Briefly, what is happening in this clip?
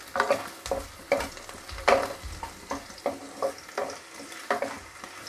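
Sliced garlic and ginger frying in hot oil in a non-stick kadai.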